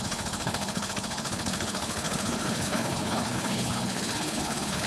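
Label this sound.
feed crusher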